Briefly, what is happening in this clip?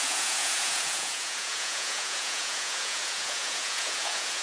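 Steady rush of a small waterfall pouring into a rocky pool.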